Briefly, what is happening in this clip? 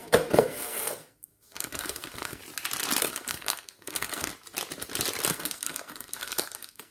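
Clear plastic packaging bag crinkling as it is handled and opened around small plastic toy bunk-bed parts.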